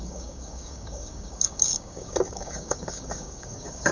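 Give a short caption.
Irregular light metallic clicks and taps, with a few sharper knocks, as parts and tools are handled while the head of a belt-driven piston air compressor is reassembled over a freshly glued gasket.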